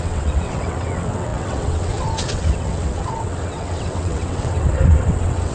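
Asian elephant grazing, its trunk tearing at dry grass in a few brief rips and snaps about two and five seconds in, over a low outdoor rumble with faint bird chirps.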